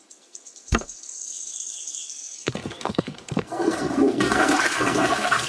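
A few faint ticks and one sharp click, then a loud rush of water like a flush starting about two and a half seconds in.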